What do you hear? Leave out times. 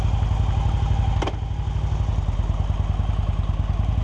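Motorcycle engine idling steadily.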